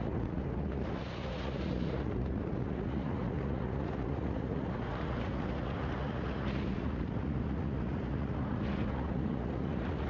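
Rushing wind of a skydiving freefall buffeting the camera's microphone: a loud, steady rush of air with a few brief hissing swells.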